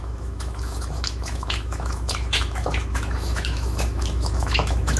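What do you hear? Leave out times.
A pug chewing and smacking on a piece of sticky, chewy egg tart made with glutinous rice flour and sweet potato, with many irregular wet clicks of jaws and tongue.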